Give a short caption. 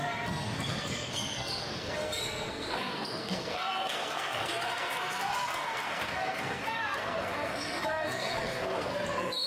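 Basketball game sounds in a large gym: a ball bouncing on the hardwood floor and players running, under the steady chatter of spectators' voices.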